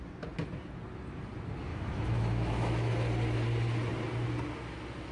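A sharp click, then a motor vehicle's engine passing nearby: a steady low hum swells for about two and a half seconds and fades away.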